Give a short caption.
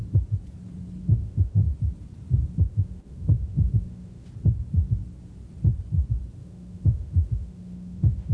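Recorded heart sounds at the apex, patient lying on the left side.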